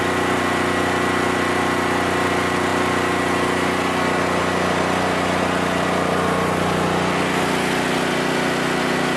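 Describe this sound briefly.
Yamakoyo SH7000DXE generator's 13 hp engine running steadily on natural gas under a heavy load of about 5600 W.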